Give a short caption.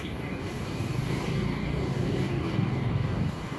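A two-wheeler's engine running with road and wind noise, heard from on the moving bike in town traffic.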